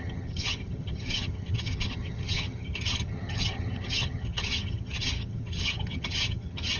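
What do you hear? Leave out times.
Hand chamfering and deburring tool twisted in the mouth of a brass .338 Win Mag rifle case.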